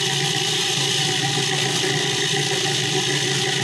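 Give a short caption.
Food processor motor running steadily, blending a thick herb pesto while olive oil is drizzled in through the feed tube.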